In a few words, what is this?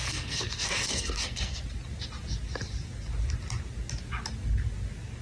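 book pages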